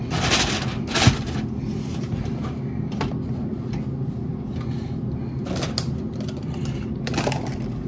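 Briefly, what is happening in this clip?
Aluminium foil crinkling and rustling in a string of short bursts as it is pressed over and handled around a baking dish, over a steady low hum.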